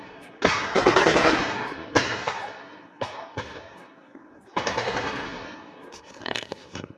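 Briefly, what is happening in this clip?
Rapid gunfire in three long volleys, each trailing off slowly.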